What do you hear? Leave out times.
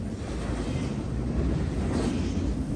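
Double-stack intermodal well cars loaded with shipping containers rolling past close by: a steady rumble of steel wheels on rail, with a clack now and then.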